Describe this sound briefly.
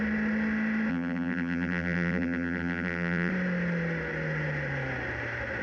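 Engine of the 2019 Alfa Romeo Racing Formula 1 car, a 1.6-litre turbocharged hybrid V6, heard onboard. Its note falls steadily as the car slows and runs at low revs.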